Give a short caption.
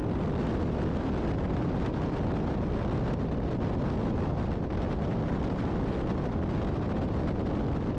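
Steady rush of wind and road noise at highway speed, heavy in the lows, on a microphone moving alongside a semi truck, with no single engine note or sudden sound standing out.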